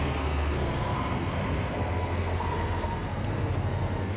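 Loud, steady low rumble of heavy traffic beneath a railway bridge, with a faint high whine through the middle.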